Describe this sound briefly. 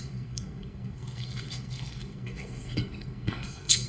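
A person eating close to the microphone.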